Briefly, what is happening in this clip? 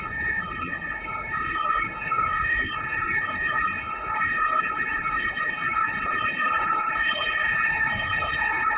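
Ambulance siren.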